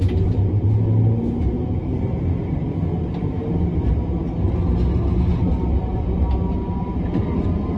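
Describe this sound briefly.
Hiroshima Electric Railway 1900-series tram, a former Kyoto city tram, running, heard from on board. The wheels on the rails make a steady rumble, a whine glides up and down with the changing speed, and there are a few sharp clicks.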